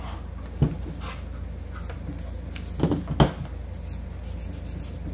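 A few light knocks and clicks of a small metal engine part being handled on a workbench, over a steady low hum.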